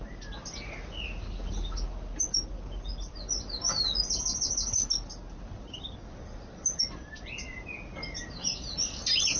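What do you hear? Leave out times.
European goldfinch singing: a run of short, high sliding twitters, broken a few times by buzzy rapid trills.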